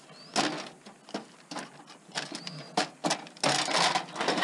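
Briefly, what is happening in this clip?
Clattering and clicking of screws and metal computer parts being handled while a desktop computer is taken apart.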